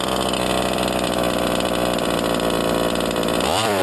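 HPI Baja 5T RC truck's small two-stroke gasoline engine idling steadily, then revved in about three quick throttle blips near the end, heard close from on board the truck.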